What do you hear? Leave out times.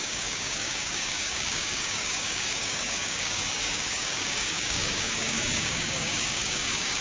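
Steady hiss with no clear pattern.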